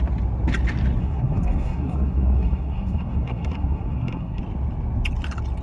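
Steady low rumble of road noise inside a moving car's cabin, with a few sharp crunches of ice chips being chewed about half a second in and again near the end.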